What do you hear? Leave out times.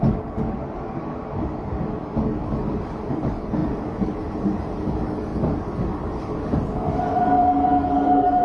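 Nishitetsu 6050 series electric train pulling into the platform, its rolling noise and wheel clacks over the rail joints growing louder as it draws near and passes.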